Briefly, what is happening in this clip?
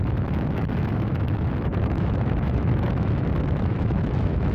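Wind buffeting the microphone.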